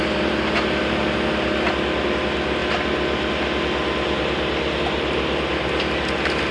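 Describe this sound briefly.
Brush chipper running while a grapple feeds it a load of spruce brush. The engine runs steadily.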